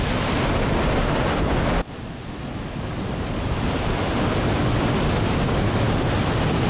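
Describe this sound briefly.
Steady rushing of Corlieu Falls, an 80-foot cascading waterfall, heard up close.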